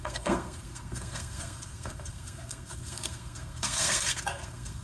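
A metal spatula clinking and scraping against a metal baking tray as baked biscuits are lifted off it: a sharp clink about half a second in, a faint tap later, and a short spell of scraping and clatter near the four-second mark.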